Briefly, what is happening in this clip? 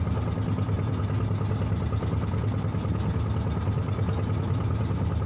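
A wooden fishing boat's engine running steadily while the boat is underway, an even drone that holds the same pitch and loudness throughout.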